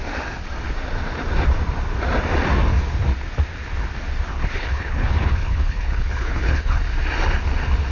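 Wind buffeting the action camera's microphone as the rider slides downhill, with swells of edges scraping across packed snow every second or two.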